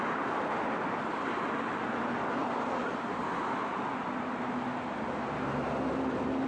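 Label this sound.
traffic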